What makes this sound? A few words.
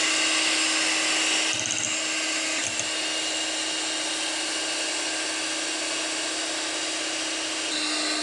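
hand mixer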